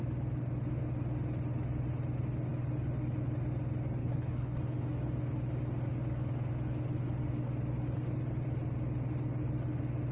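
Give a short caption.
Steady low drone of a ferry's engine heard from on board, unchanging in pitch and loudness.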